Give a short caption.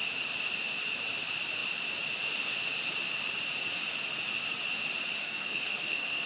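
F-15 Eagle's twin jet engines spooling up.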